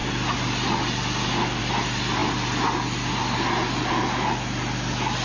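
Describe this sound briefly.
Gas-engine pressure washer running steadily under the hiss of the high-pressure spray on the mower deck.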